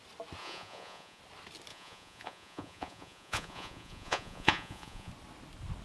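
A few soft knocks and rustles, then a wood fire crackling with several sharp pops, the loudest about four and a half seconds in.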